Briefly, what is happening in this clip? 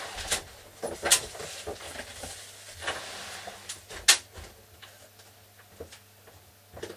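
Knocks, bumps and clatter of someone moving about and handling things, with a door or cupboard among them.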